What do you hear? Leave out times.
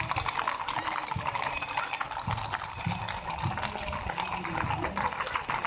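Hooves of many horses clattering on an asphalt road as a long column of riders trots and canters past, a dense, continuous run of hoofbeats.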